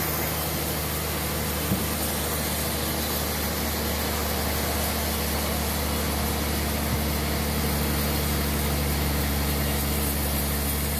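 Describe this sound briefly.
Large band sawmill running through a trembesi log, a steady motor hum under a high hiss from the blade.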